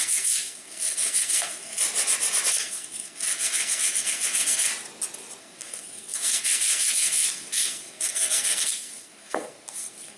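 Sandpaper on a hand-held sanding block rubbed over a balsa wood part in quick back-and-forth strokes: a light sanding, in several runs of scratchy strokes that stop about nine seconds in.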